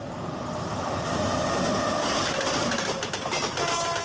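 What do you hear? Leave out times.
Jamnagar–Tirunelveli superfast express train crossing a river bridge at speed.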